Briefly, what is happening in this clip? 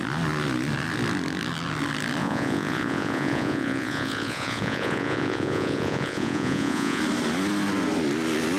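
Several MX1 motocross bikes racing, their engines revving up and down in overlapping rising and falling pitches.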